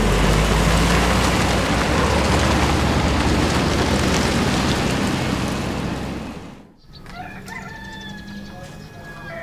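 A car pulling away, a loud rush of engine and tyre noise with a low rumble that starts suddenly and fades out about six and a half seconds in. Then a rooster crows.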